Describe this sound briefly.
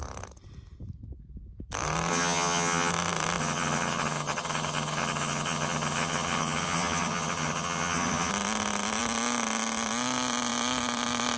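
Clanford Clan 0.24 cc model diesel engine, a tiny two-stroke, running and driving a small propeller.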